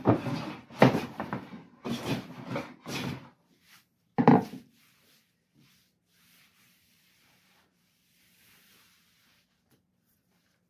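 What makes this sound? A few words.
hand plane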